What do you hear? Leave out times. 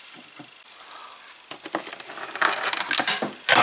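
Hands handling the power inverter's cables, terminal parts and small metal pieces on a wooden table: scattered clicks, taps and light clatter.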